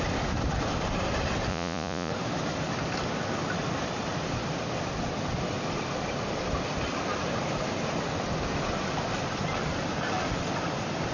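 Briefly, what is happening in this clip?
Lake ice shove: broken plates of lake ice pushed ashore, grinding and crunching as they pile up, a continuous noisy rumble with a few louder surges.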